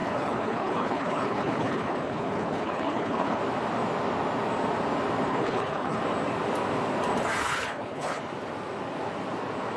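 Milltronics CNC lathe running a thread-repair pass, with loud, steady machine noise as the threading tool follows the existing thread. About seven and a half seconds in there is a brief sharp hiss-like burst as the tool clears the end of the thread, after which the noise is a little lower.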